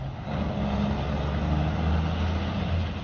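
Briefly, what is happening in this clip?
Kenworth K200 truck's diesel engine pulling away.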